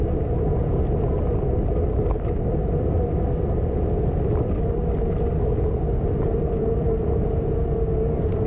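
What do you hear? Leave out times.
Steady wind rumble on the microphone of a camera moving along a bike path.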